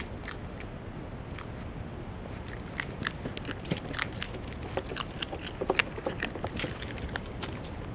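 North American river otter moving over a wooden boardwalk close to the camera, its claws and feet making a quick, irregular run of clicks and taps on the planks, loudest about six seconds in, over a faint steady hiss.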